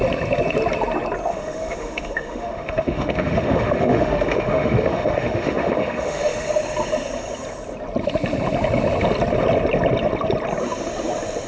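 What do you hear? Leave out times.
Scuba diver breathing through a regulator underwater.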